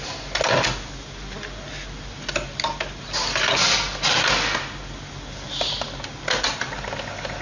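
Plastic clicks and clatter of a Sony portable cassette recorder being loaded with a homemade Bluetooth cassette adapter: the cassette door and cassette clack in the middle, and a sharp click near the end as the play key goes down.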